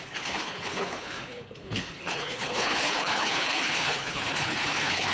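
Plastic snack bag crinkling and rustling as it is handled and rummaged in, with a dull knock about one and a half seconds in.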